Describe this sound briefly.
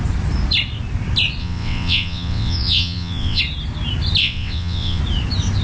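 Small birds chirping: many short, sharp high chirps, with quick twittering runs now and then, over a steady low rumble.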